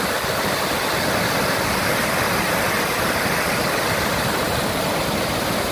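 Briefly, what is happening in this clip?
River water rushing steadily over a low check dam and down foamy rapids.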